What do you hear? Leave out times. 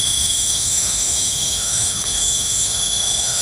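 Steady chorus of crickets and other insects, several high trills overlapping without a break.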